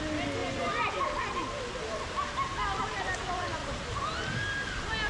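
People's voices talking and calling over a steady rush of water.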